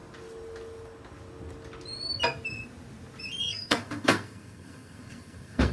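A door being opened and let shut: two short high squeaks, then a few sharp knocks and clunks, the loudest about four seconds in.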